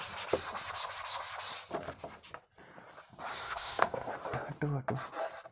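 Blackboard duster wiping a chalkboard in quick rubbing strokes, in two spells, then chalk scratching on the board near the end as writing begins.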